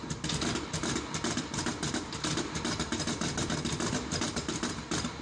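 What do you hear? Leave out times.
BMW E36 engine converted to rotary valves, running with its intake manifold removed so the intake is open.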